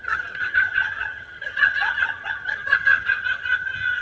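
A person laughing: a rapid, high-pitched cackle of about four or five pulses a second. It ends in one longer drawn-out note.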